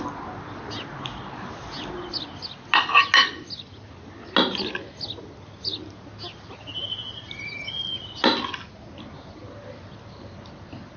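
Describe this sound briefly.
A metal fork clinking against a clay plate as meat is served onto it.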